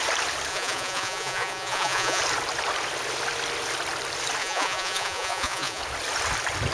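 Small waves washing in, a steady rush that swells every couple of seconds, with a low rumble near the end.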